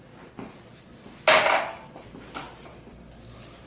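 A sweat-drenched shirt being wrung out over a drinking glass: one short burst of squeezed, wet fabric noise about one and a half seconds in, with a few faint taps around it.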